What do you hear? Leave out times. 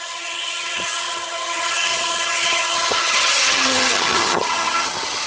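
Turboprop engines of an ATR72 airliner running with a whine of several steady tones over a hiss.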